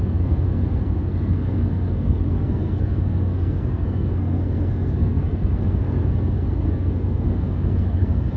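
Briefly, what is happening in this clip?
A car driving along a road: a steady, even low rumble of engine and tyres that does not change.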